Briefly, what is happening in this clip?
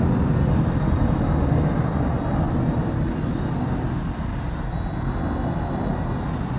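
Small quadcopter drone's propellers and motors running on the water, the sound fading steadily as the drone moves away.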